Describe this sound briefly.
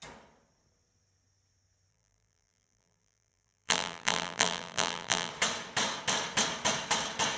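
Hammer beating the sheet-metal cladding of a homemade deer stand flat: a few scattered knocks.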